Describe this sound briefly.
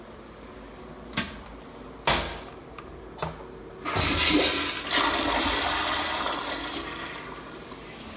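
A 2015 Mansfield Quantum toilet flushing. A few sharp clicks and a knock come first.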